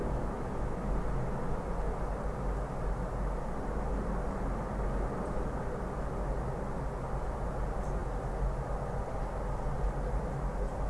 Utena, Lithuania, abandoned building
abandoned soviet military base, buildings with no windows...listening to the distant hum of a city